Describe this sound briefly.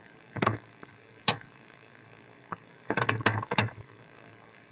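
Computer keyboard keys clicking as code is typed: scattered single taps.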